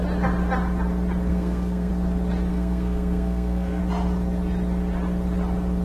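Steady electrical hum made of several constant tones, with faint voices murmuring briefly about half a second in and again around four seconds in.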